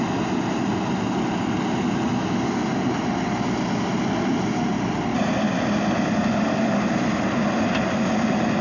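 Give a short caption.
JCB 3DX backhoe loader's diesel engine running steadily under load while the backhoe digs.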